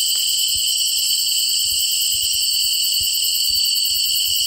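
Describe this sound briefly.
Crickets and other night insects chirring in a steady, high, multi-toned chorus.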